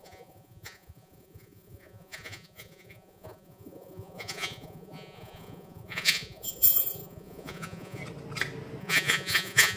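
Light metallic clicks of a hex key turning screws in the engine cover of a Honda UMR435T brush cutter. In the second half come louder clinks and rattling as the metal muffler cover is worked loose, densest near the end.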